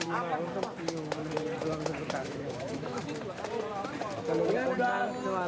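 Men's voices talking in the background, with a few short sharp taps scattered through.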